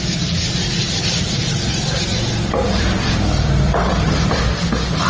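A cloth duster rubbing chalk writing off a board in steady back-and-forth strokes, with a few light knocks as it hits the board.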